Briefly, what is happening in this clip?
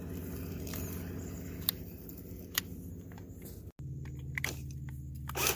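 Toy RC monster truck's paddle-tread tyres working through dry sand.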